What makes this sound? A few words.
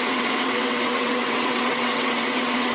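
blender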